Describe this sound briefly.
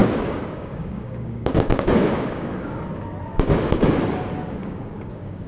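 Aerial fireworks bursting.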